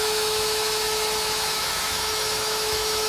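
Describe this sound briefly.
X-Carve CNC router's spindle running at speed with a steady whine as a 1/8" single-flute endmill cuts into an acrylic sheet.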